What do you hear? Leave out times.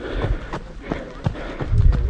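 A runner's footsteps on a dirt path.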